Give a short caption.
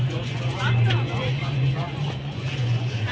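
Passers-by talking over a loud, low steady hum that shifts pitch in a few steps.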